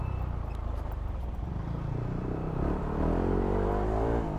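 Motor scooter engine running as it rides through traffic, with the pitch rising about three seconds in as the throttle opens and easing off near the end.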